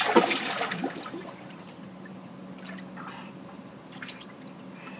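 Pool water sloshing and dripping as someone moves at the pool's edge. It is loudest in about the first second, then drops to faint trickling and lapping.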